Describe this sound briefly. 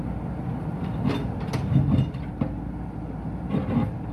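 JCB 3DX backhoe loader's diesel engine running steadily.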